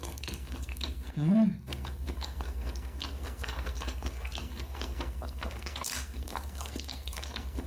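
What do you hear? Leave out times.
A person chewing and biting food close to the microphone, with scattered small clicks and taps, over a steady low hum.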